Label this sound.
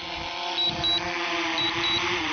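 drone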